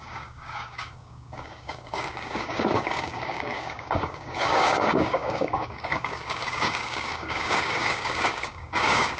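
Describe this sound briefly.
Packaging being handled and unwrapped.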